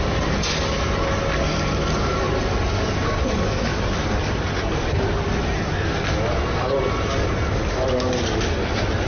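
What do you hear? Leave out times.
Busy street ambience: a steady low rumble of city background with indistinct voices of passers-by and occasional short clicks.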